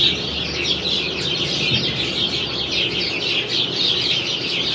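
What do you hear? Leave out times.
A flock of house sparrows chirping nonstop, many short chirps overlapping into a dense chatter.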